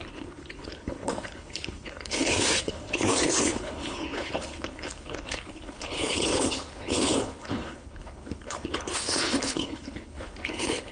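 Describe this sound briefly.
Eating sounds: spicy mixed noodles slurped in about ten short bursts, with chewing and a sharp click of chopsticks or a dish in between.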